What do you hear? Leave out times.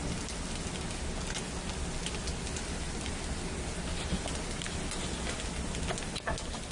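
Wood fire crackling in a small clay stove: sharp irregular pops over a steady rushing hiss.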